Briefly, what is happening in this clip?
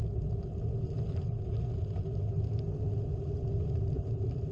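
Wind buffeting a bike-mounted GoPro and gravel-bike tyres rolling over a dirt-and-gravel road.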